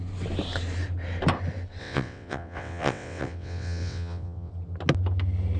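A 14 mm wrench working the seatbelt's lower anchor bolt loose: scattered metal clicks and knocks, then a rapid run of even clicking from about five seconds in, over a steady low hum.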